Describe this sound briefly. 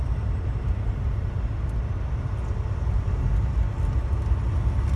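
Steady low drone of a truck's engine and tyre noise heard from inside the cab while cruising at highway speed.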